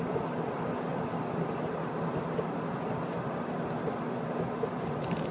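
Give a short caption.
A car driving, heard from inside: a steady engine and road hum.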